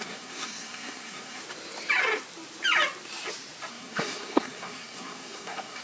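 A three-week-old pug puppy crying out twice, short high squeals that fall in pitch, as the mother dog steps among the litter. Near the end come two sharp clicks, the second the loudest sound of all.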